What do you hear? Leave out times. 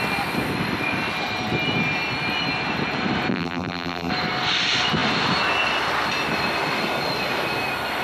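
Freight train rolling slowly through a switching move.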